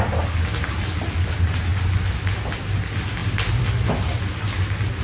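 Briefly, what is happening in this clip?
Egg fried rice sizzling steadily in a wok over a high gas flame, with a few faint clicks.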